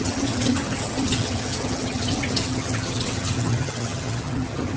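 Tap water running into a stainless steel sink and splashing over vegetables being rinsed by hand, with a steady low hum underneath.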